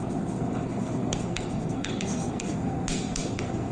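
Chalk writing on a chalkboard: faint, irregular taps and scratches of the chalk as letters are written, with a sharper tap about three seconds in.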